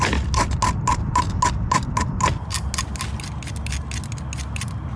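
Metal striker scraping a magnesium fire-starter rod in quick repeated strokes, about three to four a second, shaving magnesium onto kindling. The strokes grow lighter and die away about three and a half seconds in.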